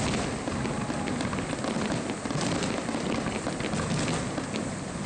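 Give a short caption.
Aerial firework shells bursting, with a dense, continuous crackle of many sharp pops.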